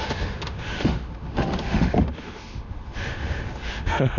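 Irregular knocks and scrapes of a red drum drain snake being handled and set down into a hard plastic tool case.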